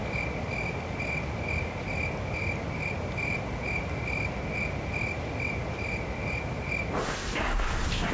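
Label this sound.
cricket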